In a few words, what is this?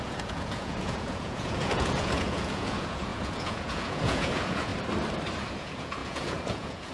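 wind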